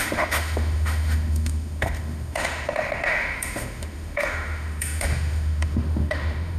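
Hand tool loosening and taking out the bolts that hold the engine of a STIHL FS 220 brushcutter: irregular metallic clicks and clinks, with a few sharper knocks in the middle, over a low steady hum.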